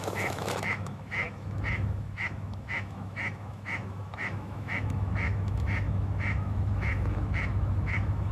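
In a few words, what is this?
bird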